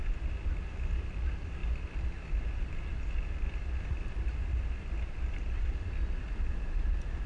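Wind buffeting the microphone of a GoPro on a moving bicycle, a steady rumble, with a faint steady high-pitched tone over it.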